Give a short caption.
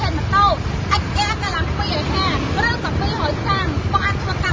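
Single-cylinder Honda XR dual-sport motorcycle engine running amid city street traffic.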